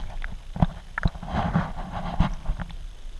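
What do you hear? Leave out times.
Water sloshing and splashing around a camera held at the waterline, in uneven surges, with scattered sharp knocks and clicks.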